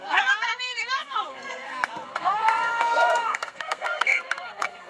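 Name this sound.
shouting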